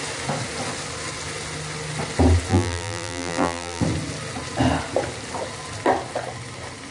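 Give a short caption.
Onions, tomatoes and green chillies sizzling as they fry in an aluminium pot, stirred with a spoon.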